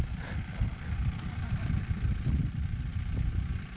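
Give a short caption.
The 100cc gasoline engine of a giant-scale RC aerobatic plane idling as the plane rolls across the grass after landing.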